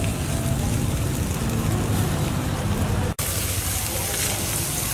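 Fish grilling over a charcoal fire: a steady sizzle and crackle over a low rumble, with a brief dropout about three seconds in.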